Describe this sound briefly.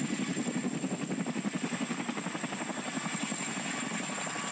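Helicopter rotors chopping steadily in rapid, even pulses.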